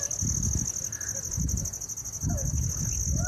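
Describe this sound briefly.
Insects chirring steadily in a high, fast-pulsing drone.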